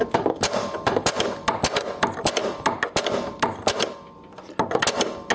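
Small hammer rapidly tapping a replacement steel door hinge pin up into a Ford Mustang door hinge, metal on metal, about four or five taps a second with a brief pause about three and a half seconds in. The pin is being driven in as far as it will go so the groove for its C-clip clears the hinge.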